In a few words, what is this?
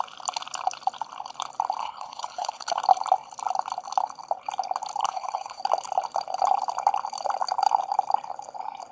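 pouring coffee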